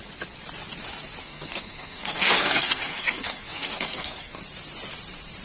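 Steady high-pitched chorus of forest insects such as crickets or cicadas, with scattered small clicks and a brief louder rustle about two seconds in.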